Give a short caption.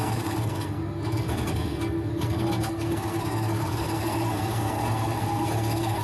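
Wood lathe motor running with a steady hum, while a hand-held turning tool scrapes against the spinning wood.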